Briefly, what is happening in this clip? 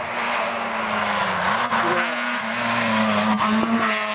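Peugeot 106 rally car's engine running hard at high revs as it approaches on a rally stage, growing louder.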